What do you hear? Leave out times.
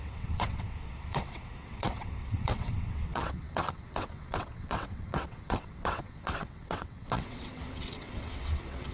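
Machete chopping into green bamboo.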